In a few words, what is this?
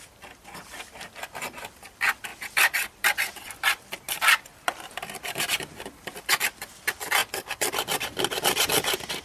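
scratching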